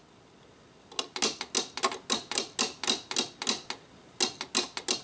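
Small plastic LEGO mallet tapping rapidly on the frog-whacking game of a LEGO Friends arcade set, sharp clicks about five a second that start after a second or so and pause briefly near the end. The taps do not set the frog off.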